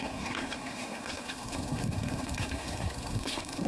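A BMX bike being handled: a few scattered light clicks and ticks from its parts. Near the end, wind on the microphone comes up.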